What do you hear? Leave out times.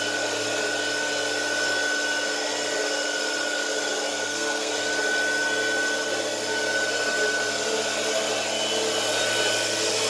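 Fanuc Tape Drill Model F CNC milling machine, converted to Mach3 control, with its spindle running and an end mill cutting a metal part under flood coolant: a steady whirring with a constant high whine and low hum.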